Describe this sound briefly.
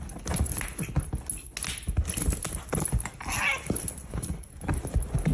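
A cat gives one short meow that rises and falls.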